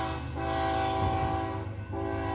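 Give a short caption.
Diesel locomotive air horn sounding several notes together over the low rumble of the approaching train.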